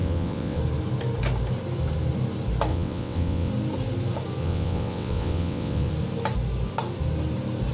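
Wooden spoon stirring ginger, onion and garlic sautéing in oil in an aluminium pot, with a steady sizzle. The spoon knocks sharply against the pot four times.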